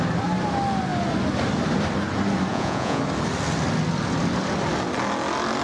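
Many demolition derby cars' engines running and revving together in a loud, continuous din.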